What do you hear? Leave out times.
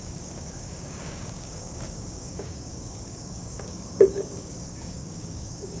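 Steady high-pitched chorus of insects, with a few faint chirps and several sharp knocks.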